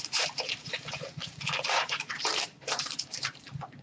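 2017-18 Upper Deck SP Game Used hockey card pack being torn open, its foil wrapper crinkling and ripping in irregular crackles, the loudest a little under two seconds in.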